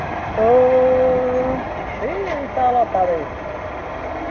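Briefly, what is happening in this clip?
Small motorcycle's engine running at low speed.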